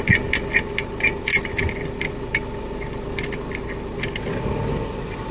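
Irregular light clicks and ticks of the metal pedal depressor rod being set against the accelerator pedal, many in the first two and a half seconds and a few more about a second later, over the faint steady hum of the running engine.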